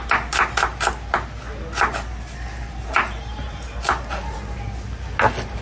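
Kitchen knife slicing red onion on a wooden chopping board: a quick run of about six knocks of the blade on the board in the first second and a half, then single knocks about a second apart.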